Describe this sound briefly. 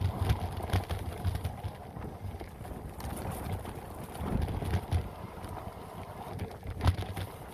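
Specialized Turbo Levo electric mountain bike riding over a dry, grassy dirt trail: tyres crunching over dirt and dry grass, with scattered rattles and knocks from the bike. Gusts of wind buffet the microphone throughout.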